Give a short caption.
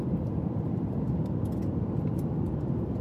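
Steady cabin noise of a Boeing 737 MAX 9 in flight at high speed: an even, low rumble of engines and rushing air.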